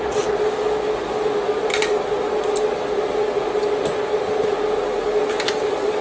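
Small metallic clicks of a screwdriver against screws and the metal chassis of a JVC GY-HD251 camcorder tape deck as screws are driven in: about five scattered clicks, the loudest a little over one and a half seconds in, over a steady hum.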